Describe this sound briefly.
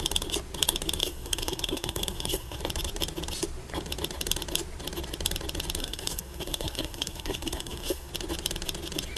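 Pen writing on a journal page.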